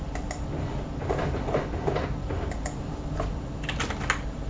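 Typing on a computer keyboard: a few scattered keystrokes, a short run of them about four seconds in, over a steady low background hum.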